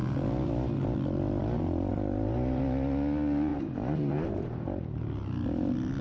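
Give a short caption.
Piranha P190 pit bike's 190cc single-cylinder four-stroke engine revving hard and easing off again and again, its pitch climbing and dropping as it is ridden around a dirt motocross track, heard close up from the rider's onboard camera.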